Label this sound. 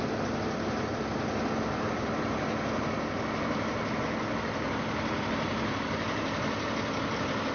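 truck engine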